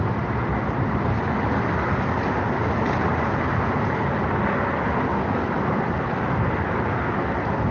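Steady rush of road traffic from the highway bridge running alongside, with a low fluttering rumble of wind on the microphone underneath.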